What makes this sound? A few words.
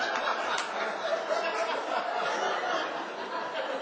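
audience laughter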